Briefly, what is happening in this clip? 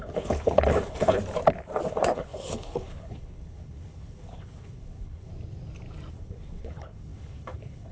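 Handling noises aboard a small banka: groups of irregular knocking and scraping over a steady low rumble.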